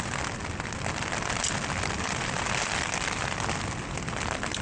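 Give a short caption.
Rain falling on a tent flysheet, heard from inside the tent: an even hiss made of many small taps.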